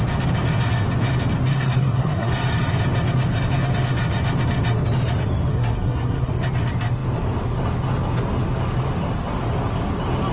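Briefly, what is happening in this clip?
Engine and running gear of a Buk M1 GM-569U tracked vehicle heard from inside its crew cab.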